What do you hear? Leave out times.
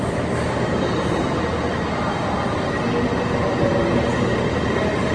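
LNER Azuma high-speed train running into the platform and past at close range, growing steadily louder.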